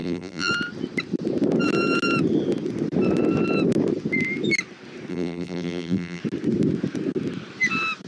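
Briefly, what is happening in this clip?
Wind gusting over an outdoor nest-cam microphone, with many short, high bird chirps and peeps scattered throughout.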